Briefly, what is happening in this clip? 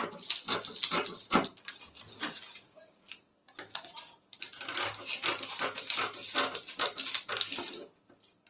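Scissors snipping through brown pattern paper, a run of quick crisp cuts with paper crackle.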